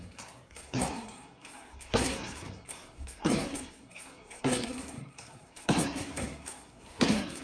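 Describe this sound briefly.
Boxing gloves striking a hanging heavy punching bag.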